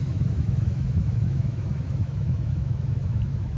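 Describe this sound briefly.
Low, steady engine rumble, like a motor vehicle running.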